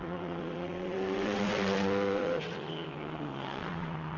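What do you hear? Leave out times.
A string of performance cars accelerating hard past one after another, engines revving up and dropping back through gear changes.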